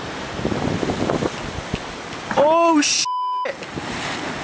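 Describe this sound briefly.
Ocean surf breaking and washing against the rocks of a jetty, a steady rushing wash with wind on the microphone. A few short voice calls cut through it.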